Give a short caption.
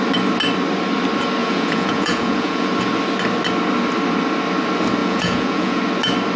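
A steel wrench clinking against a nut welded onto a broken exhaust stud in an aluminum cylinder head, as the stud is worked loose.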